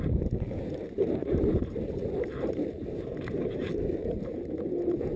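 Wind buffeting the microphone of a moving rider, with snowboards sliding and scraping over packed snow.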